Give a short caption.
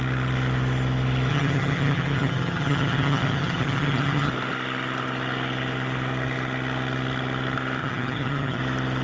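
A fishing boat's Komatsu 750-horsepower marine diesel engine running steadily at low speed with a deep, even hum.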